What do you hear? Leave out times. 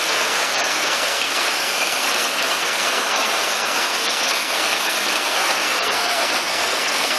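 Wave pool in full swing: a steady rushing of breaking, churning water.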